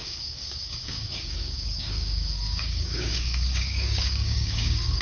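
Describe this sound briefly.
Insects chirring in a steady, high-pitched drone, with a low rumble beneath and a couple of sharp clicks.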